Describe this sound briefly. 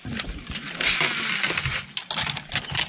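Baitcasting rod and reel in use during a cast and retrieve. There is a rushing hiss, several sharp clicks and some low knocks.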